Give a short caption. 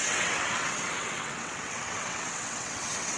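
Steady rushing hiss of rain and car tyres on a wet road.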